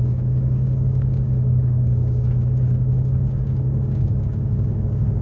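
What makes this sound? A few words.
pickup truck engine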